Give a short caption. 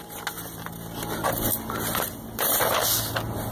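A sheet of paper handled and laid down on asphalt: rustling, crinkling and scraping with a string of sharp clicks.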